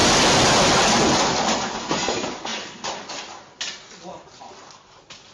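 A car crashing through an office wall: a sudden, very loud crash about a third of half a second in that stays distorted for over a second. Then a clatter of falling debris and scattered knocks as it dies away.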